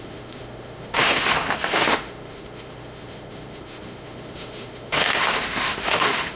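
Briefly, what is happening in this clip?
A bag of dried rose petals crinkling and rustling as a hand takes out pinches, with the crisp petals crushed between the fingers as they are sprinkled.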